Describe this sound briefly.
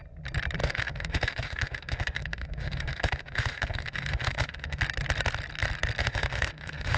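Mountain bike descending a dirt trail, heard from an action camera mounted on the bike: a constant low rumble of wind and ground noise on the microphone, with rapid rattles and knocks from the bike over the rough trail.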